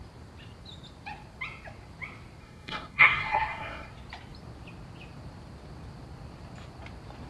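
Blue jay calls: a run of short, harsh notes, then one louder, longer harsh call just before three seconds in, followed by a few faint notes.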